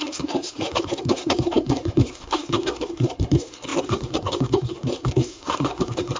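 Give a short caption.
Ballpoint pen writing capital letters on a sheet of paper.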